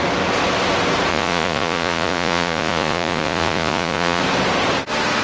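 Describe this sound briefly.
Steady rushing noise with a faint low hum underneath.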